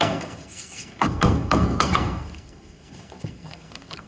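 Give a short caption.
Scattered knocks and light taps on wood framing as Romex electrical cable is run and fastened along a stud.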